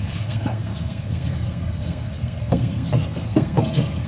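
Chickens clucking in the background, with a few light metallic knocks in the second half as a new brake disc is slid onto the wheel hub.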